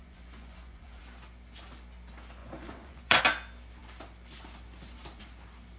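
A small ceramic bowl set down on a granite countertop: a sharp clatter a little over halfway through, followed at once by a second clink. A few faint clinks and a low steady hum sit around it.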